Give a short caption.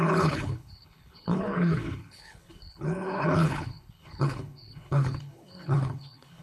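Adult male lion roaring: three long, deep roars.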